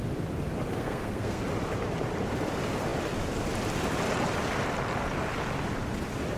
Soundscapes > Nature
waves move pebbles - short - montana de oro - 01.02.24
A wave breaks on the shore, giving a voice to stones. Montaña de Oro, California Recorded with Zoom H6 xy or ms mic I don't remember which